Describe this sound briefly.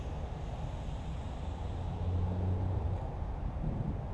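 Steady low rumble of highway traffic on a nearby bridge, mixed with wind buffeting the microphone, swelling now and then.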